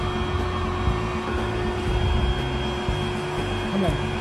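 A steady machine hum with a low rumble underneath, unchanging throughout.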